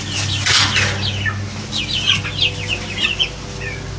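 Young Cornish Rock broiler chickens peeping and clucking, many short high calls, with one brief sharp sound a little under a second in and a low steady hum underneath.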